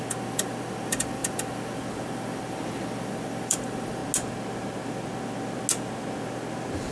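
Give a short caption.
Several faint ticks.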